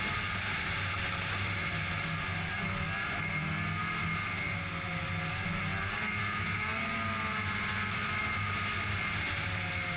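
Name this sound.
snowmobile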